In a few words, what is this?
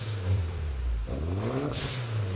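car exhaust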